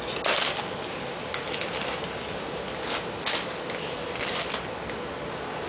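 A cat playing on a tile floor: two sharp knocks about three seconds apart, with lighter taps and scuffs between them.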